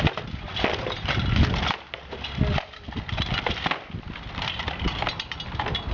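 Practice swords clashing in sparring: a run of sharp, irregular knocks and clatter.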